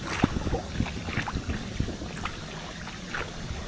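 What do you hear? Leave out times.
River water running, with wind on the microphone and scattered clicks and knocks.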